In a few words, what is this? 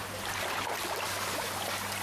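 motorboat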